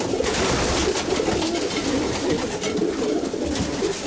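Racing pigeons cooing: many birds at once in a steady, overlapping chorus, with brief rustling noises now and then.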